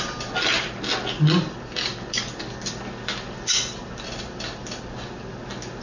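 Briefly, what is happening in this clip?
Close-up eating sounds of someone working through blue crab and shrimp: irregular sharp cracks of shell being bitten and broken, with quieter chewing between.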